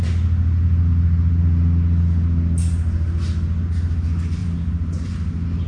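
A steady low mechanical hum, with a few faint scuffs and clicks over it.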